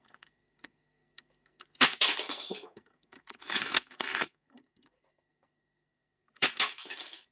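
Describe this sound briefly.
Lego brick model rifle being fired: a sharp plastic snap with a short rattle.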